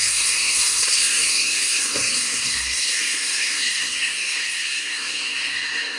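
Brushless flywheel motor of a DeWalt DCN692 cordless framing nailer running under battery power with a high, rough whine whose pitch drifts slowly down. The repairer suspects the motor's bearings are worn out.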